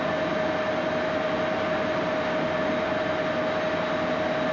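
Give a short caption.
Axelson engine lathe running steadily at about 628 RPM with a steady whine over the machine noise. It is taking a light hand-fed cut on a 12L14 steel piece held about 13 inches out from the spindle bearings, and it cuts without chatter.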